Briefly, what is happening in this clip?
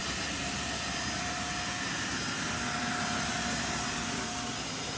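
Roomba i3+ Clean Base auto-empty station sucking the dirt out of the docked robot's bin.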